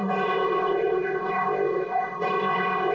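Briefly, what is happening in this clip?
A single swinging bronze church bell rung on its own.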